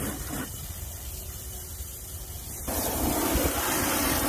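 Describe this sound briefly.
Garden hose water running and splashing over a muddy Jeep Wrangler's frame.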